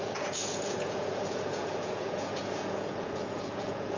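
A bundle of dry spaghetti dropped into a pot of boiling water: a short rattle and hiss about half a second in, then the pot's steady low boil with a few faint clicks.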